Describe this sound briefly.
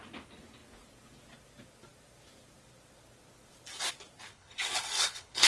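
Cardboard shipping case being opened by hand and shrink-wrapped hobby boxes of trading cards slid out and set down in a stack on the table: irregular scrapes and rustles of cardboard and plastic wrap with sharp taps, coming in a few louder clusters.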